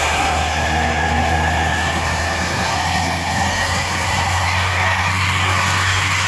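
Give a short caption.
Diesel London taxi engine held at high revs while a rear tyre spins on the tarmac in a burnout.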